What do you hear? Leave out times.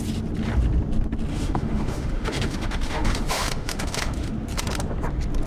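Repeated short scraping and rustling as a foam headband strip and bungee cord are handled and threaded over paper, over a steady low rumble.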